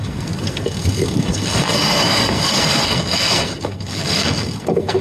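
Yacht sheet winch being wound in, its pawls ratcheting in about four quick bursts as the headsail sheet is trimmed after a tack.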